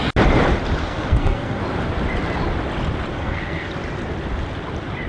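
Brent geese calling as a flock in the first instant, cut off by a brief dropout. Then wind rumbling on the microphone, with a few faint goose calls scattered through it.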